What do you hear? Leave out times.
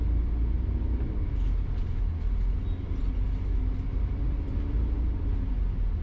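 Double-decker bus engine and drivetrain running under the upper deck.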